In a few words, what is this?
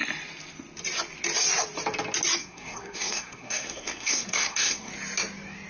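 spatula in pan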